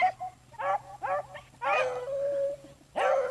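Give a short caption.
Beagle pack baying on a rabbit's scent trail: many short chop barks and a couple of long drawn-out bawls.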